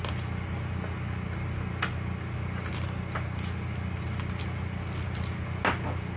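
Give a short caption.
Scattered faint clicks and rustles of fingers twisting a plastic twist-on wire nut onto wire ends.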